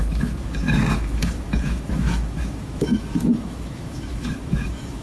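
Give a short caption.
Wet hands working soft, sticky sfenj yeast dough in a glass bowl: a handful of short, soft squelches and slaps.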